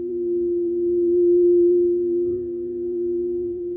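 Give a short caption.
Sora, a sound-healing instrument of tuned metal pillars, giving a pure, sustained tone that swells and fades several times.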